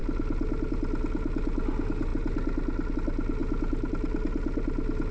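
Small boat's outboard motor idling steadily, an even, fast beat.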